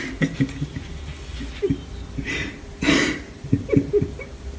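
Whippet whimpering and huffing at a glass door: a few short, faint whines falling in pitch mixed with breathy sniffs and huffs.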